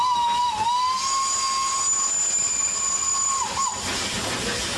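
Steam whistle of a 1902 German-built steam locomotive blowing one long note, its pitch wavering at first, then cutting off a little under four seconds in. A loud steam hiss follows.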